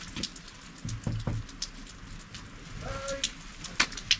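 Rain and sleet drops ticking irregularly on nearby surfaces, with a few dull thuds a little after a second in and a short pitched call about three seconds in.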